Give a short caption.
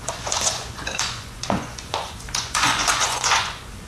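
Scattered light clicks and rustles of heavy-duty plastic zip-tie cuffs being picked up and handled.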